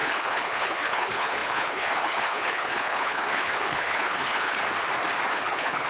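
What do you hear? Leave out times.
A large audience of seated members applauding.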